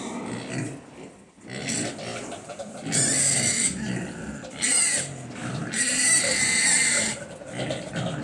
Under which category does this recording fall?
Sound effects > Animals